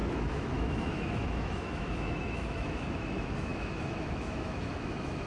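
Running noise inside a Busan Metro Line 1000-series subway car with Toshiba permanent-magnet-motor drive, travelling through a tunnel: a steady rumble of wheels on rail. A faint high whine comes in about half a second in and fades a little after the middle.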